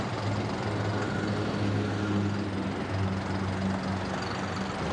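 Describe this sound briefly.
John Deere 5075E's three-cylinder turbo diesel running steadily as the tractor drives.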